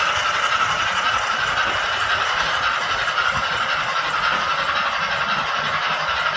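OO-gauge model train running, a steady hissing train sound from a model locomotive's sound-decoder speaker.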